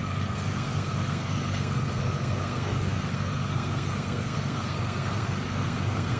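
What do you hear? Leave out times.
Beef qeema sizzling steadily on a large hot tawa as water is splashed onto it from a mug, sending up steam, over a steady low hum.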